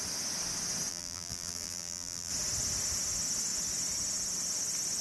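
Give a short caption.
A steady, shrill chorus of insects.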